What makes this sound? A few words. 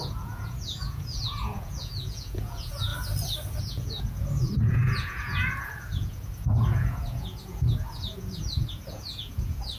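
bird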